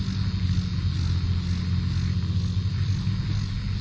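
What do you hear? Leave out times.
A steady low mechanical drone, like a motor or engine running at constant speed.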